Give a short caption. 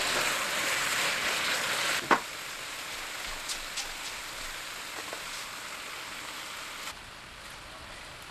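Chicken, cabbage and other vegetables sizzling in a frying pan as a wooden spatula stirs and turns them, with scattered light clicks and knocks of the spatula against the pan. The sizzle is louder in some stretches and softer in others.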